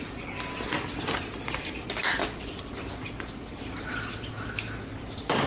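A few light clicks and taps of metal measuring spoons against a glass spice jar while dried basil is scooped out, with a louder knock near the end.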